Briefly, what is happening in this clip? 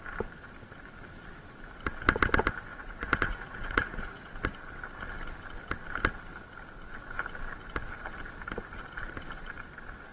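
Electric mountain bike rolling over a gravel track, heard from the handlebars: the tyres crunch on loose stones and the bike rattles with frequent small knocks, over a steady whine.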